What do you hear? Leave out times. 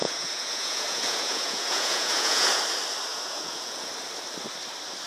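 Waves breaking and washing up a sandy shore, with wind.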